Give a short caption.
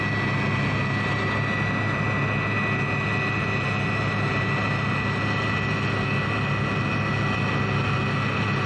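New Holland CX740 combine harvester running at work harvesting barley: a loud, steady engine and threshing drone.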